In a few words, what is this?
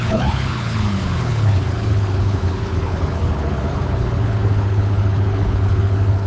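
car engine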